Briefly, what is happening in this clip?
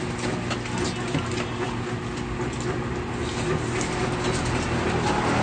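Eating at a table.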